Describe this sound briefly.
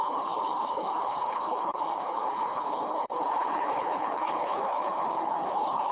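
A fan film's soundtrack playing back into the room: a dense, steady sound that swells gradually louder.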